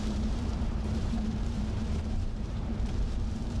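Steady rain falling, with a steady low hum of a vehicle underneath.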